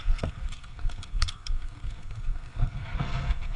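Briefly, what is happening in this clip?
Clothing rubbing and scraping against a body-worn GoPro as the wearer moves, with a low rumble and frequent sharp clicks and knocks.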